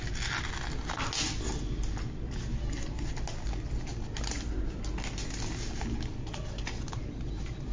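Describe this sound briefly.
Cardboard insert card from an earphone box being handled: irregular rustling, scraping and crinkling with short clicks as the wired earphones and their cable are worked free of it.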